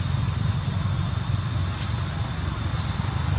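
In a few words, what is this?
insects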